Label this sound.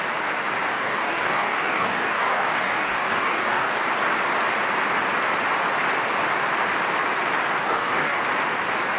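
audience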